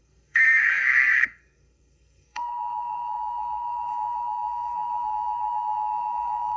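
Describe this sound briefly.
Emergency Alert System tones.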